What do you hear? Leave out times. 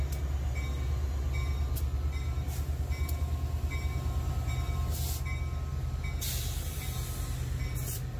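Metra diesel passenger locomotive running close by: a steady, heavy low engine rumble with scattered clicks and knocks.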